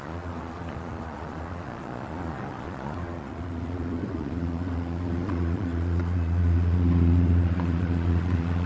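Diesel locomotive engine drone growing louder as the train approaches, loudest about six and a half seconds in, then easing a little.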